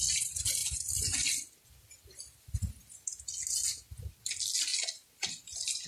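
A cat's front paws scratching and scraping in loose, dry tilled soil, digging a hole in short irregular bouts with pauses between. A louder rush of noise comes in near the end.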